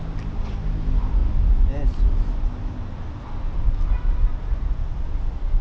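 Low, steady rumble of city street traffic, with a few brief faint voices.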